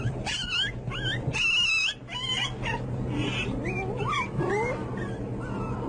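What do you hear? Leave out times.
A litter of puppies whining and yipping in short, high, wavering squeals, several overlapping at times, loudest in a few clusters.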